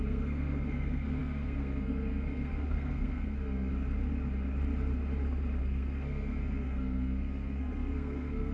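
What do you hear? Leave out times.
Polaris ATV engine running steadily as the quad drives over rough grassy ground.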